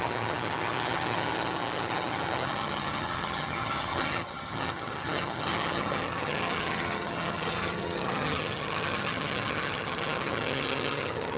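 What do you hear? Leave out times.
Truck-trial competition truck's engine working hard as it climbs out of a muddy gully.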